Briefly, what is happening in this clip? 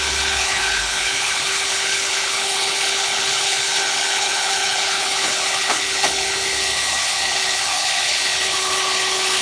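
Handheld electric wood router running at speed and cutting into a wooden door frame: a steady high-speed motor whine over a constant hiss of chips being cut, with a few sharp knocks scattered through it.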